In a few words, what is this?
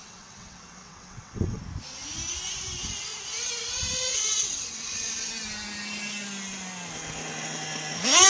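RC truck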